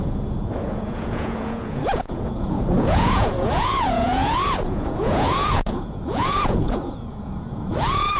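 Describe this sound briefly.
FPV racing quadcopter's brushless motors (ZMX 2206 2300 kV on Dal 5045 three-blade props) whining as the throttle is punched and chopped.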